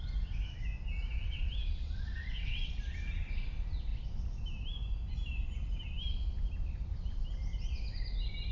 Königsheide, Berlin - forest ambience at the pond
7:00 drone, trains, frog, crows, more birds